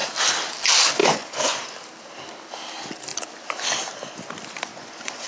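Close handling noise from a phone being moved about, with scattered rustles and crunches and one sharp knock about half a second in.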